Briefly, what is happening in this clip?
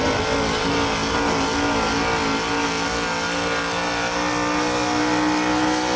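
Small-block gas V8 of a GMC Sierra pickup running at high revs under full load while pulling a weight-transfer sled.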